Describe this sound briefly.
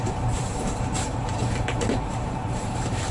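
Cardboard shipping box being opened by hand: three short sharp knocks and rustles of the flaps.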